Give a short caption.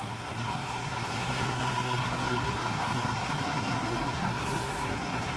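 Air compressor running steadily, with several short hissing bursts of compressed air from a paint spray gun as white paint is sprayed onto the furniture.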